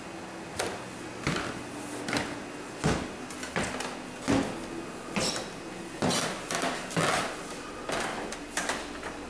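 Footsteps on a wooden floor: about a dozen uneven knocks roughly a second apart, fading out near the end, over a faint steady hum.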